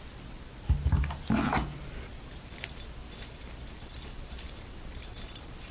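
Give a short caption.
Small objects being handled on a table during a smartwatch unboxing: two soft knocks.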